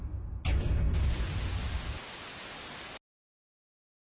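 A low rumble, then a sudden burst of loud, even hissing static about a second in that cuts off abruptly after about two seconds, leaving dead silence.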